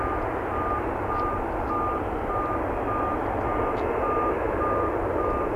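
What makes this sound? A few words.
reversing alarm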